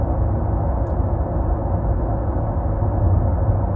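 Steady low rumble of engine and road noise inside a car's cabin.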